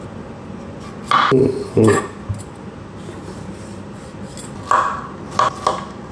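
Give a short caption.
Kitchen knife cutting a cucumber on a wooden cutting board. First come sharp separate knife strokes against the board.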